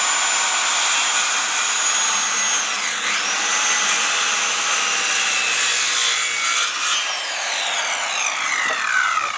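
Corded circular saw (Skilsaw) cutting into a treated timber, its high motor whine dipping under load about three seconds in. About seven seconds in the whine starts falling steadily as the blade winds down.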